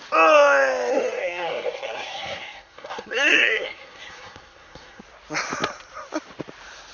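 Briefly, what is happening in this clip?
Two men yelling and grunting as they spar with wooden sticks.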